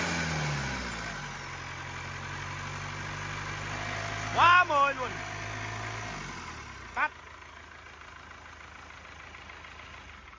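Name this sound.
diesel engine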